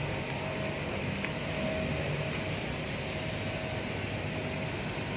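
Large cleanroom air handling units running: a steady rush of fan air with a constant low hum and a faint steady tone.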